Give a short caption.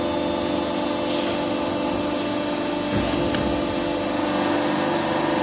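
Hydraulic test bench power unit running with a steady whine as it pushes a double-acting telescopic hydraulic cylinder out under pressure.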